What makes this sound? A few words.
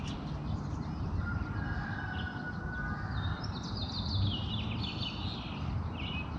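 bird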